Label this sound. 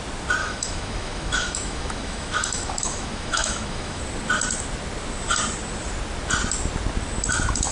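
computer mouse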